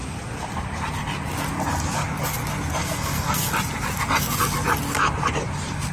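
American Bully dog panting with quick, short, repeated breaths, strongest in the second half. There is a brief low sound near the end.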